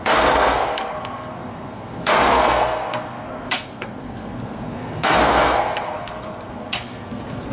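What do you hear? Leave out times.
A steady rushing hum.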